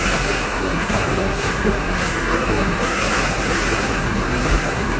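Muddy floodwater rushing past in a fast torrent, a steady, even rushing noise.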